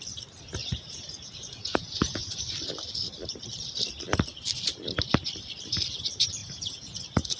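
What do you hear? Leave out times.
Sharp clicks and rustles of fingers handling the dry stubble and eggs of a lapwing ground nest close to the microphone, over a steady high-pitched chirping chorus.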